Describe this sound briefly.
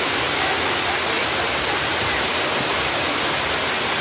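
Waterfall: water cascading down a sloping rock face in a steady, unbroken rush.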